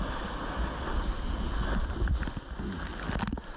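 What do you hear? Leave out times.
Sea surf breaking and washing white over rocks right around a kayak, with water splashing onto the microphone and wind rumbling on it. A few sharp splashes stand out.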